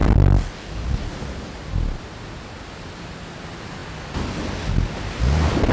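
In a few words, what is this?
wind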